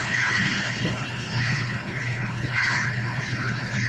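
A bird calling faintly three times in short, harsh calls over a steady low hum.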